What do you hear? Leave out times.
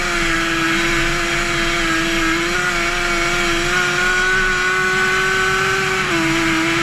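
Yamaha Banshee's twin-cylinder two-stroke engine running hard at high revs around a dirt flat track.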